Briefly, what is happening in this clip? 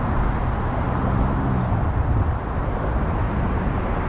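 Car driving through city traffic.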